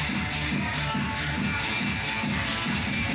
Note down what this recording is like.
Recorded in The Queens Room on board the Queen Mary 2 while crossing The North Atlantic bound for New York. Recorded with a Mix Pre 3 using 2 Beyer lavaliers.